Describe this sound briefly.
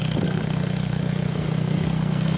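Small motorcycle engines running steadily on the move, with a steady low hum.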